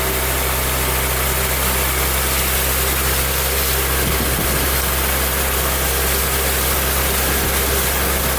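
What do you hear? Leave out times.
Motorboat engine running at a steady speed while under way, over a haze of rushing water and wind.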